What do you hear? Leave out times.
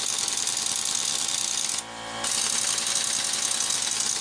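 Air impact wrench hammering continuously as it drives a caliper bolt.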